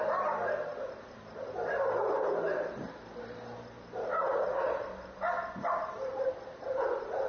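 A dog barking repeatedly in short bouts of several barks each, with a lull about halfway through.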